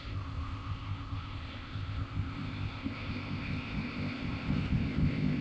michelau, station
At the station of Michelau on a sunday morning. A train driving in, a few passengers enter the train, the train leaves the station again - the morning silence.
Michelau, Bahnhof
Am Bahnhof von Michelau an einem Sonntagmorgen. Ein Zug fährt ein, ein paar Fahrgäste steigen ein, der Zug fährt wieder aus dem Bahnhof heraus - die Morgenstille.
Michelau, gare
À la gare de Michelau, un dimanche matin. Un train entre en gare, quelques rares passagers montent dans le train le train quitte à nouveau la gare – le silence du matin
Project - Klangraum Our - topographic field recordings, sound objects and social ambiences